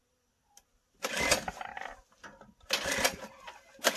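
Small gas engine on a transfer pump being pull-started: three tugs of the recoil starter, each a short burst of cranking, about a second apart. It doesn't catch because its kill switch is still set to off.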